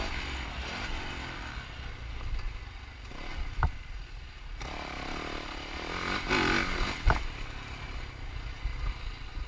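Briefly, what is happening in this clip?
Yamaha 450 four-stroke dirt bike engine revving up and easing off again and again under off-road race riding, over a steady low rumble. A few sharp knocks cut through.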